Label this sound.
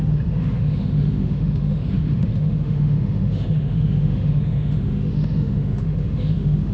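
birds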